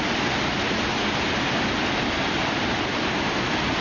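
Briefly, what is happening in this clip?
Waterfall pouring over rock ledges: a steady, loud rush of falling water.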